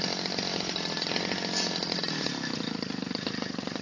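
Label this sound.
brush cutter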